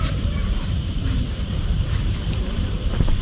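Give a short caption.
Busy beach ambience: a steady low rumble of wind or surf under faint voices of beachgoers.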